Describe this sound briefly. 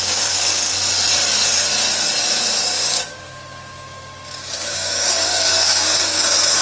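Turning tool cutting a spinning wooden bowl blank on a Charnwood W821 midi woodturning lathe.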